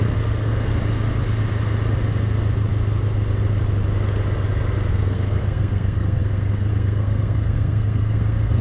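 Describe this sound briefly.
Honda Rebel 500's parallel-twin engine running at a steady, unchanging note while the motorcycle is ridden.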